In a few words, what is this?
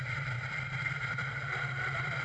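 tractor engine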